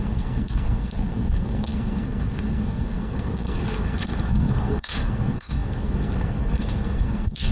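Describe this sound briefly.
Handling noise from a Swiss Army knife: irregular light metallic clicks and short scrapes over a low rumble.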